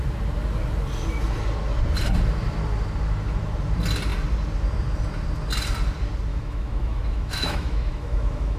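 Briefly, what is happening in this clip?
Road and tyre rumble heard from inside the wheel arch of a Mercedes-Benz ML W164 on the move, beside its Airmatic air-suspension strut.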